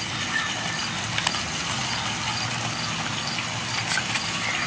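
Oracle cards being handled and shifted on a cloth, with a few sharp clicks of cardstock about one and a half seconds in and again about four seconds in, over a steady hiss.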